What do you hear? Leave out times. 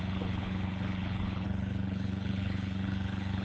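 A small engine running steadily at an even pitch, a constant low hum with no revving.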